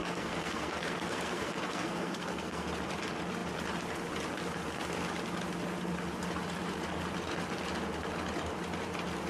equipment used: Nagra Ares MII
National flags flapping in the wind outside the Stade Olympique
QC, Canada, June 2008